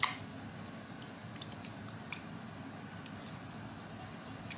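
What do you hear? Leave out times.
Raw fish fillets being mixed by hand with olive oil and lemon juice in a stainless steel bowl.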